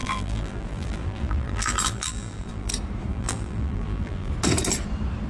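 Adjustable wrench clinking against the clutch slave cylinder as it is twisted loose from the transmission: several sharp metallic clinks, the loudest near the end.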